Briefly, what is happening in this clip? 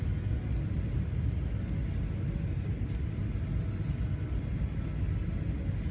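Cabin noise of a Boeing 737 jet airliner on approach, heard from a window seat over the wing: a steady low rumble of engines and airflow, with a faint hum above it.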